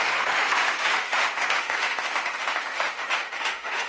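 A small audience clapping their hands in applause, dense at first and breaking up about a second in into scattered separate claps that die away.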